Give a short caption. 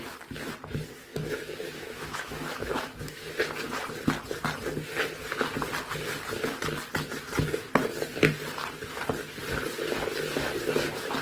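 A spoon stirring a stiff oatmeal biscuit mixture in a large plastic mixing bowl, scraping through the oats and clicking against the bowl.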